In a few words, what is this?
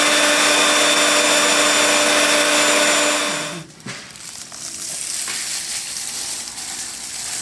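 blender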